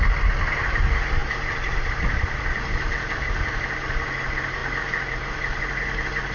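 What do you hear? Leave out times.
AM General M1165 Humvee's 6.5-litre turbocharged diesel V8 idling steadily, with a steady high-pitched whir over the low engine note.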